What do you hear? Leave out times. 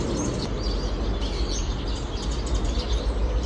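Outdoor ambience of small birds chirping and twittering over a steady low rumble.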